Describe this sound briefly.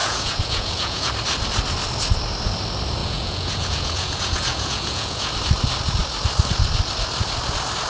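Water spraying from a garden hose onto a soaked, soapy rug while a long-handled brush scrubs it.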